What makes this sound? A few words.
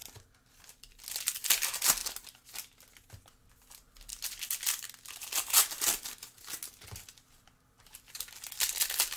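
card pack wrapper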